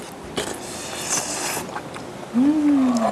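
Eating noises from someone tasting a hot pot for a second or so, then an appreciative closed-mouth 'mmm' about two and a half seconds in, rising and then falling in pitch.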